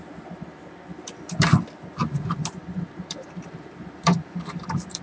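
Clicks and rattles of hands handling the wires, connectors and plastic casing of an opened UPS, with two louder knocks about one and four seconds in.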